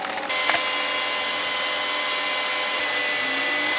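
Steady whirring hiss of a small electric motor or blower with a thin high whine, switching on suddenly about half a second in.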